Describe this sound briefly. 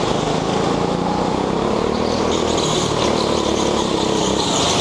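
Petrol go-kart engine heard from on board, running hard with its pitch rising and falling as the throttle is worked lap after lap. Short high-pitched bursts of noise recur several times.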